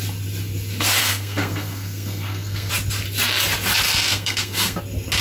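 Soft rustling and brushing handling noises as a silicone cake mould full of batter is lifted and carried to the oven, over a steady low hum.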